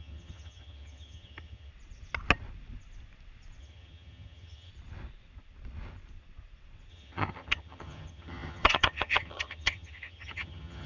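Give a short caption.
Angler's fly-fishing gear and clothing being handled close to the microphone: a few sharp, isolated clicks.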